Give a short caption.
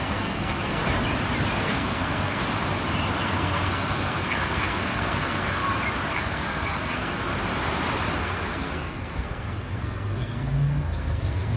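Surf breaking and washing over the rocks and sand of a cove.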